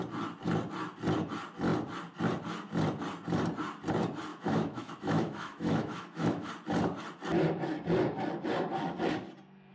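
A hand tool worked on wood in fast, even back-and-forth strokes, about two a second, stopping abruptly shortly before the end.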